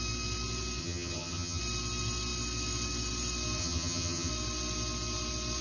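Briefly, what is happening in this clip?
Laser cutting machine at work cutting through half-inch poplar: a steady high hiss with a steady hum under it, and faint tones that shift a few times as the cutting head moves.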